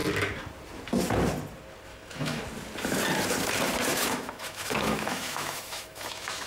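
A cardboard box set down on a wooden table with a thump, then its flaps opened and the contents handled with cardboard and cloth rustling, and a second thump about four and a half seconds in.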